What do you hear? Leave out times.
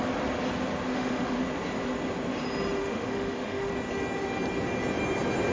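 Frecciarossa high-speed electric train running away along the track, its wheels rumbling on the rails with steady squealing tones over the noise.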